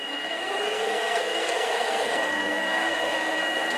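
Mini lathe running with a steady whine carrying two high tones, while a centre drill in the tailstock chuck cuts a centre hole into the end of the spinning workpiece.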